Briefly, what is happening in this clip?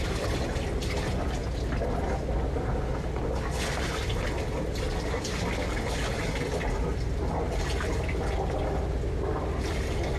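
Sailboat's inboard engine running steadily at low speed while motoring, a low rumble under irregular splashing and gurgling of water.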